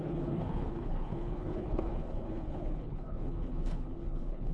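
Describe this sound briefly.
Kubota M5-091 tractor's four-cylinder turbo-diesel engine running while plowing snow.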